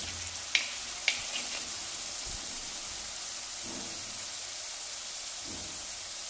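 Garlic paste sizzling in hot oil in a clay kadhai, a steady hiss, with two light clicks of a steel spoon against the pot about half a second in.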